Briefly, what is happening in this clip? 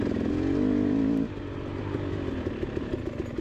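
KTM 300 XC two-stroke dirt bike engine being ridden under constantly changing throttle, its pitch rising and falling again and again.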